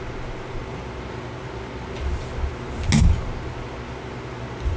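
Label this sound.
thump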